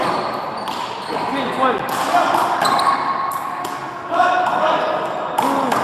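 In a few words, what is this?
handball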